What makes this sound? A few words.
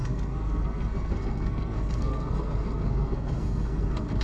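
boat motor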